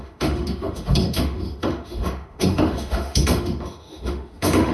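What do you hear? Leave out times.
Irregular light knocks, clicks and rattles of braided stainless-steel supply hoses being handled and their coupling nuts threaded by hand onto chrome shut-off valves.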